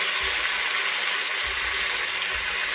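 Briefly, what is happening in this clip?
Raw mutton sizzling in hot ghee in a metal pot as a steel ladle stirs and scrapes the pieces against the pot, a loud steady hiss with occasional low knocks. This is the first searing stage of browning the meat.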